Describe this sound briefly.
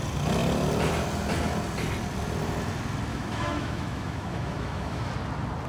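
Road traffic going by over a steady low rumble.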